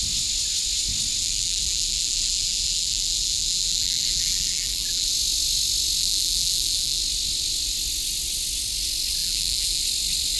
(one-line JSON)
{"title": "陳康國小, Dayuan Dist., Taoyuan City - Next to primary school", "date": "2017-07-23 18:26:00", "description": "Next to primary school, birds sound, take off, Cicada", "latitude": "25.06", "longitude": "121.23", "altitude": "35", "timezone": "Asia/Taipei"}